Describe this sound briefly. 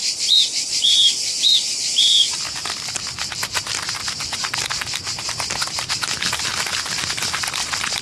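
Outdoor nature ambience.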